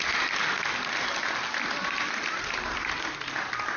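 Audience applauding, with the clapping gradually fading away toward the end.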